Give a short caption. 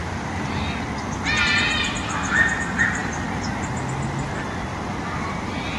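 Birds calling over a faint steady outdoor hiss.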